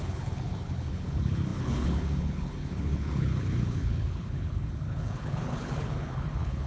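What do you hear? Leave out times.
Steady street traffic rumble from passing road vehicles.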